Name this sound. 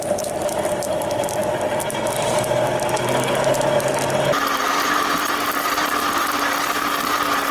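forge blower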